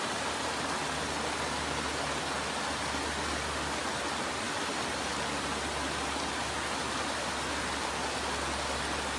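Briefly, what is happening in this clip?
Rushing water of a rocky stream pouring over small cascades: a steady hiss of falling water.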